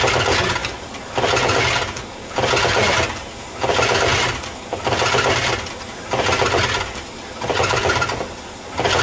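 Rotax 582 two-stroke engine and its reduction gearbox being turned over by hand at the propeller, a mechanical clatter with each pull, about eight pulls evenly spaced a little over a second apart. The prop is pulled through to loosen gearbox oil made very thick by the cold before priming.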